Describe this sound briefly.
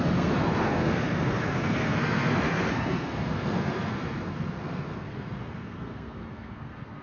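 Bombardier Talent 2 electric multiple unit running past close by.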